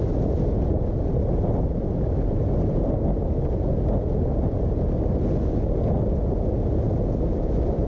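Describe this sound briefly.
Heavy wind buffeting the microphone of a camera on a moving ride, a steady rushing roar.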